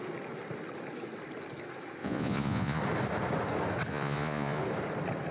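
Aerial firework shell exploding with a loud boom about two seconds in, its low rumble echoing on afterwards, then a sharper crack about two seconds later.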